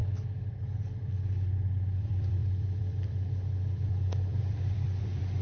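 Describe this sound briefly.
Automatic tunnel car wash heard from inside the car.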